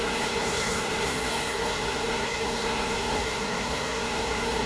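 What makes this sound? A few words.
wood lathe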